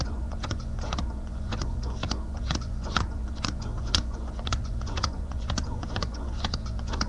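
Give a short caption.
Stack of trading cards being flipped through by hand.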